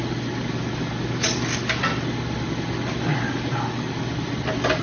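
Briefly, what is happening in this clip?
Hand ratchet tightening bolts on top of a Polaris 440 two-stroke snowmobile engine.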